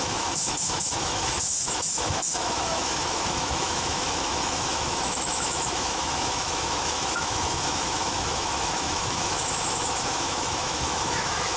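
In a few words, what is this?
spray gun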